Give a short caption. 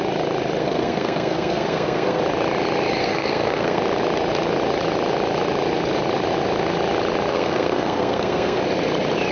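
Go-kart engine running hard, its pitch rising and falling gently as the throttle comes on and off through the corners.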